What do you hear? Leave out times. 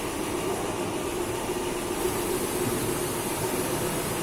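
CNC vertical milling machine running.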